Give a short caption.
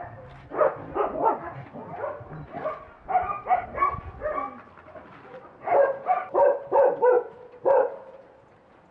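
Dogs barking in bursts of short, repeated barks.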